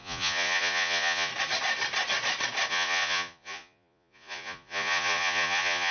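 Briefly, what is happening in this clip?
Hacksaw cutting through a double-walled stainless steel drink bottle, a rasping of quick back-and-forth strokes.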